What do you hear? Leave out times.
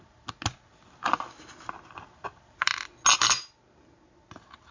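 Small metal clicks, clinks and scrapes from handling a disassembled American 1100 padlock's brass core, its key and pick tools, with tiny pins and springs dropping onto a metal pin tray. These come as scattered single ticks and a few short clattering clusters.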